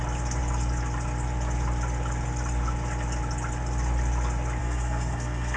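CB radio receiving with a steady low hiss and a mains hum. Near the end, a loud, tinny burst of received audio breaks in through the radio's speaker.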